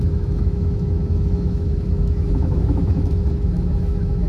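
Cabin noise inside an Airbus A320-216 rolling on the ground after landing: a steady low rumble from the wheels and CFM56 engines, with a steady hum over it.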